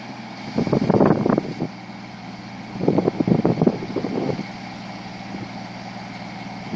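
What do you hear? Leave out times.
Small tractor's engine running steadily while it powers the hydraulic hedge-trimmer arm, broken by several loud, irregular bursts of noise.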